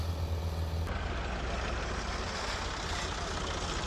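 Diesel tractor engines running hard under heavy load, pulling a loaded trolley stuck in mud. A low steady engine hum gives way abruptly about a second in to a rougher, noisier engine sound.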